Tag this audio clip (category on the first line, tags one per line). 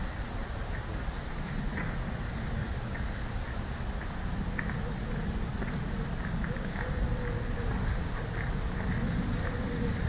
Soundscapes > Nature
alice-holt-forest
Dendrophone
field-recording
modified-soundscape
raspberry-pi
sound-installation
soundscape